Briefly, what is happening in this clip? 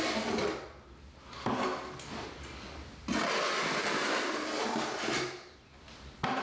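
A brush scraping along a cement board shower curb, spreading liquid waterproofing membrane.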